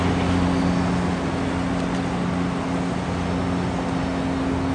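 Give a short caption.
Diesel locomotive engine running steadily, a low hum with a few held tones.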